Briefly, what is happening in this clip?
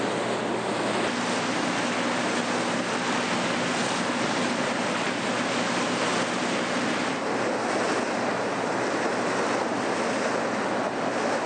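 Passenger launch's engine running with a steady drone, heard from on deck over water rushing past the hull and wind on the microphone.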